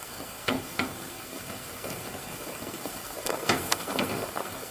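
Dry hay rustling and crackling as a guinea pig stirs in it: scattered light clicks, two early on and then a quick cluster from about three and a half to four and a half seconds in.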